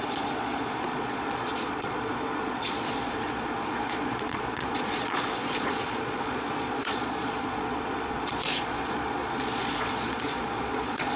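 Magazine pages being turned and handled: soft paper rustles and a few short sharp snaps of paper, the sharpest a little past halfway, over a faint steady hum.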